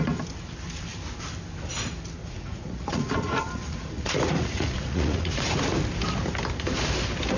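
Cut cutlassfish pieces being salted and tossed by gloved hands in a large steel basin: a few sharp knocks and clatters, then busier irregular knocking and rustling as the pieces are mixed.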